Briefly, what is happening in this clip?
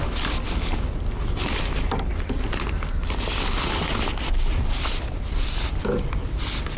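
Rustling and crinkling of a Trekmates Squall Pro bivi bag's fabric as it is handled and spread out, with a few short knocks.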